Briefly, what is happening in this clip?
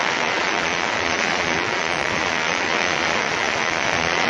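Heavy rain mixed with hail beating on corrugated metal roofs: a steady, dense hiss throughout.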